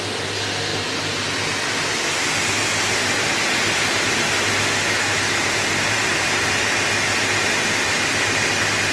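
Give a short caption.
Gas-fired steam boiler burner running at full fire: a steady, pretty loud noise with a low hum underneath.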